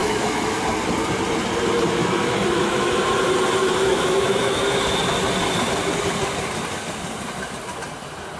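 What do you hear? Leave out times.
Osaka Metro electric train accelerating away from a station: its motors whine, the pitch slowly rising, over the running noise of the wheels.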